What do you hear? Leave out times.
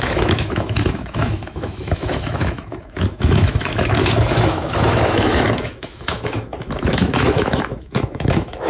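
Plastic bag crinkling and rustling as it is handled, with many small clicks.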